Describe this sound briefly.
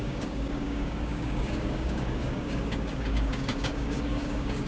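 A JCB backhoe loader's diesel engine running, heard from inside the cab.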